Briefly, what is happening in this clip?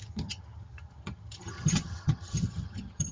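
Irregular clicks, clacks and small knocks of handling as a plastic-and-metal PCB holder is set on the table and a circuit board is fitted into its clamps.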